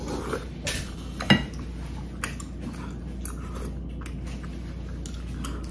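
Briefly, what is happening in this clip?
Close-up eating sounds: a person chewing a mouthful of dumpling and rice cake soup, with short wet mouth noises and scattered clicks of chopsticks and a spoon against the bowl.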